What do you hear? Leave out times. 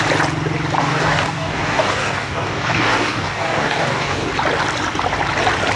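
Floodwater splashing and sloshing as people wade through it on foot.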